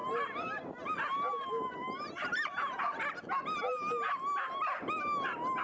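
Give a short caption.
Several dogs, small terrier-type dogs and a larger tan dog, howling together: many overlapping, wavering howls that rise and fall in pitch and keep on almost without a break.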